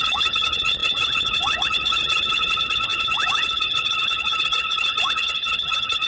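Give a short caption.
Loud night frog chorus: steady high-pitched trilling.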